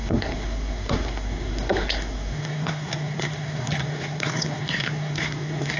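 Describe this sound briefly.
Glossy glitter slime being worked on a glass plate: faint sticky clicks and pops while it is stirred and scraped with a clear plastic tool.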